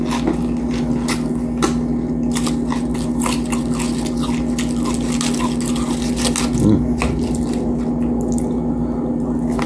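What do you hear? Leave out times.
Close-up chewing and biting of Doritos tortilla chips loaded with taco toppings, with sharp crunches scattered irregularly, and chips crackling as fingers dig into the pile.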